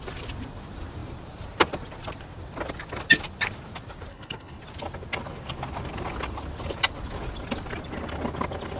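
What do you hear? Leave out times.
Scattered small clicks and light metallic knocks as the control knobs are pulled off an old gas grill's stainless front panel, with a bird cooing softly in the background.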